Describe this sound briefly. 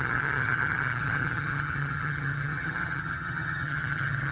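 Modified race car's engine at racing speed, heard from on board: a loud, continuous drone with wind and exhaust noise. The engine pitch drops and climbs again several times as the car goes off and back on the throttle through the turns.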